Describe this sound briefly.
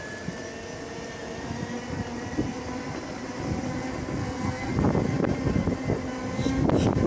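Segway personal transporters' electric drives whining in steady tones that drift slowly in pitch as they roll along.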